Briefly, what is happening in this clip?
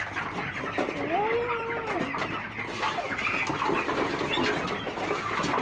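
A dense chorus of many young chicks peeping, with rustling and fluttering among them.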